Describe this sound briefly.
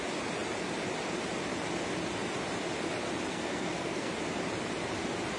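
Rain falling steadily: a loud, even rush of noise that does not let up.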